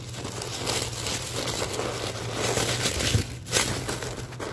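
White packing paper crinkling and rustling as it is handled and unwrapped, with a louder crackle near the end.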